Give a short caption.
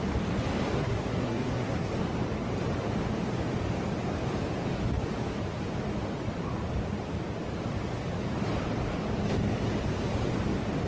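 Ocean surf washing steadily, with wind buffeting the microphone.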